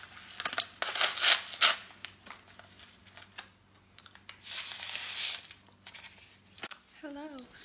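Paper instant-oatmeal packet crinkling and being torn open: a few loud rustling bursts in the first two seconds and a softer spell of rustling later. A steady low hum sits underneath and cuts off suddenly shortly before the end.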